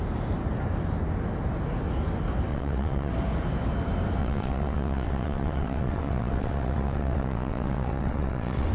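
Steady low rumbling noise of wind on the microphone, with no distinct events.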